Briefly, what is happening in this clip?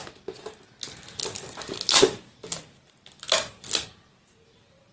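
Plastic shrink-wrap being torn and crinkled off a smartphone box by hand: a run of irregular rips and rustles.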